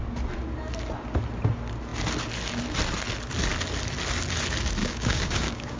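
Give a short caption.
Plastic courier mailer bag crinkling and rustling as it is handled and pulled open.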